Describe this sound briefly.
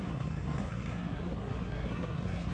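Yamaha motocross bike engine heard from its own onboard camera, revving up and down through gear changes under hard throttle.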